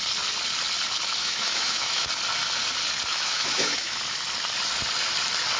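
Hot oil sizzling steadily around a tempering of mustard seeds, cumin and curry leaves in an aluminium pan, with a few faint pops.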